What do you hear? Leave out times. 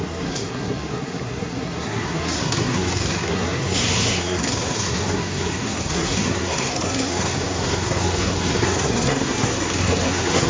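Bus engine and running noise heard from inside the passenger cabin.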